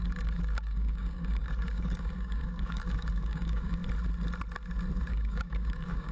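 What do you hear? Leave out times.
Wind buffeting and the rumble and rattle of a mountain bike riding over a country lane and a grassy track, picked up by a camera microphone mounted on the handlebar, with scattered knocks from bumps.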